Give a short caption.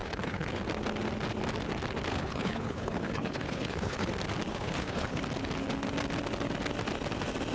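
Ford Mustang race car's V8 engine heard from inside the cockpit at racing speed, its pitch repeatedly climbing through the revs and falling at shifts and braking, over a constant wash of wind and road noise.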